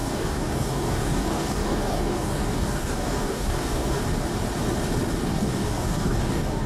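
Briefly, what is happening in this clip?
A vehicle driving along a gravel road, with steady road and engine noise.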